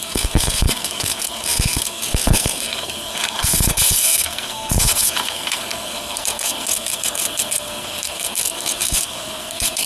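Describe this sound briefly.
Short crackling bursts of MIG tack welding on thin sheet steel, with hissing blasts of compressed air from a blow gun between tacks.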